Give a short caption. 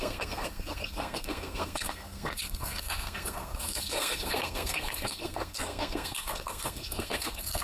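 Close-miked chewing and biting of chili-sauced fried skewers: a dense, continuous run of sticky mouth clicks and smacks over a low steady hum.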